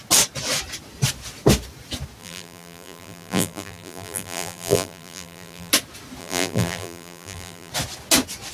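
Scattered short knocks and clicks at irregular intervals of about a second, with the loudest just after the start: a person moving about and handling things in a small room.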